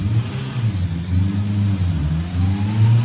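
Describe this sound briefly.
Honda CB650R inline-four engine revved through its stock exhaust, the throttle blipped several times so the pitch rises and falls with each rev.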